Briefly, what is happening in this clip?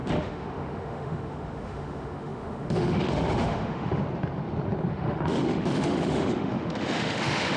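Fireworks display.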